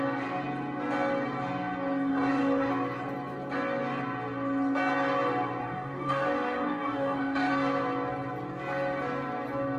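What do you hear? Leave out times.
Three swinging church bells (bells 2, 3 and 4 of the tower's peal) ringing together as a partial peal, their strikes overlapping in an uneven rhythm.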